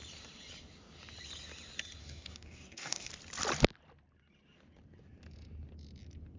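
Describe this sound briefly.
Spinning fishing reel being cranked while a fish is played on the line, its gears and drag clicking.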